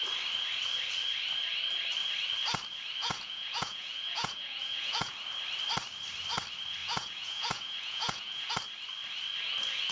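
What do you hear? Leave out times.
Airsoft guns firing single shots.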